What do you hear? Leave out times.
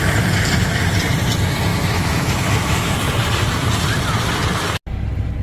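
John Deere combine harvesting corn close by: a steady engine drone under a heavy, even rush of header and threshing noise.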